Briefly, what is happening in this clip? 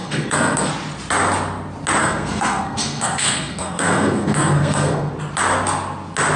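Table tennis ball being hit back and forth in a rally.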